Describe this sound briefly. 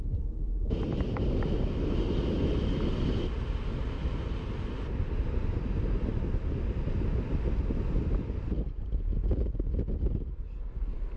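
A car driving, heard as deep road rumble with wind buffeting the microphone. The noise changes abruptly several times.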